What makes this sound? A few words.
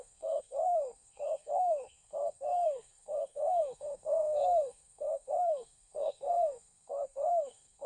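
dove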